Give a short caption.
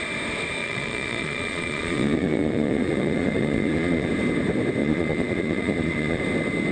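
Radio-controlled model Rafale jet in flight, heard from its onboard camera: a steady high whine from its power unit over loud wind rush on the microphone.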